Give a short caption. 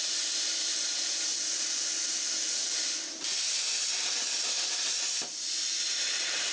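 CNC plasma cutter torch cutting sheet steel.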